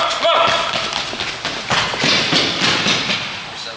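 Two short shouts near the start, then running footsteps of a sprinting ballplayer on an indoor track, a few sharp footfalls a second, growing fainter.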